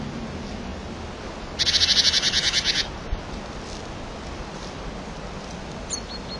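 A wild bird's rapid trill, about a second long, followed by a low knock; a few faint high chirps come near the end, over steady background hiss.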